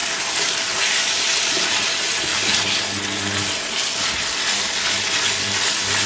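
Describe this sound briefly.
Chicken livers and shallots sizzling steadily in butter in a frying pan over moderate heat, stirred with a wooden spatula.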